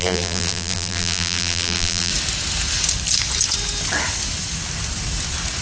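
Fire burning with a steady low rumble and hiss, with a few sharp crackles and snaps about three and a half seconds in.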